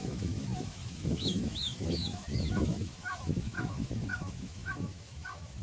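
Domestic turkey calling: a series of short, evenly spaced yelps, about two a second, from about two and a half seconds in, after a few brief high chirps. Low rumbling noise sits under the first half.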